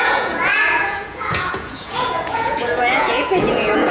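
People talking, with a child's voice among them, and a single short click about one and a half seconds in.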